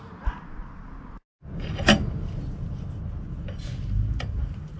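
Four-way cross lug wrench clinking on the lug nuts of an alloy wheel as they are loosened. There is one sharp metallic clank about two seconds in and lighter clicks later, over a steady low rumble.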